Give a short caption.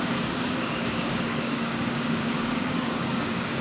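Electric multiple-unit train rolling slowly toward the listener, giving a steady hum over an even background rush, with no rail clicks.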